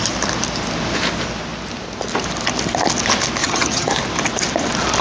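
Dog gnawing on a large meaty bone: faint, irregular clicks and scrapes of teeth on bone, with a sharper click about three seconds in.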